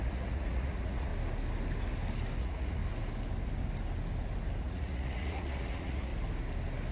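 Steady wash of harbour water with a deep, even rumble underneath.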